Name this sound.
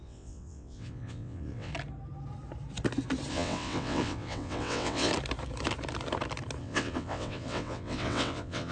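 packaging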